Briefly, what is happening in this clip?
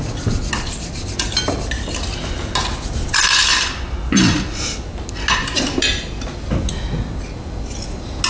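Cutlery clinking and scraping on china plates, with occasional glass clinks, as several people eat at a table: scattered irregular clicks throughout.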